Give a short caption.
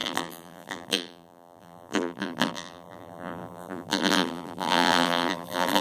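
Wire grill rack of an Anex oven toaster knocking and scraping against the oven's metal cavity as it is taken out and handled: scattered sharp metal clicks and knocks.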